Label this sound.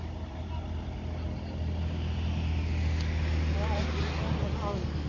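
motorcycle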